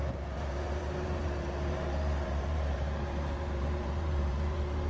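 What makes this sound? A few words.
diesel engine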